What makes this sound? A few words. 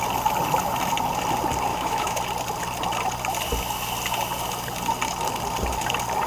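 scuba bubbles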